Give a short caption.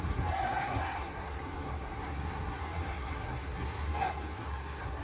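Steady rumble of a moving train heard from inside the car.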